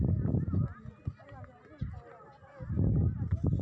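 People talking in the background, with loud low rumbling bursts near the start and again in the last second.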